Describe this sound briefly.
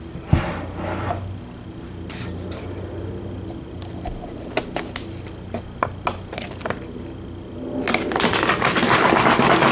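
A thin plastic water bottle being squeezed and crinkled.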